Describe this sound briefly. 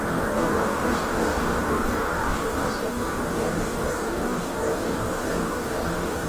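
A steady buzzing drone with faint short high chirps scattered above it.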